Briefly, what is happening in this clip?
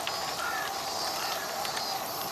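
Road bike riding over rough asphalt: steady tyre rolling and wind noise, with many short clicks and rattles as the wheels hit bumps.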